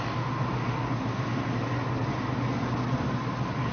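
Steady engine and road noise heard inside a moving car's cabin, with a low, even hum.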